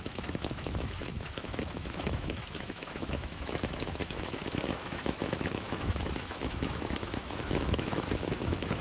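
Steady rain falling: a constant hiss thick with the ticks of individual drops.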